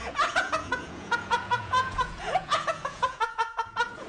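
A person laughing in a long run of quick, high-pitched bursts, about five a second.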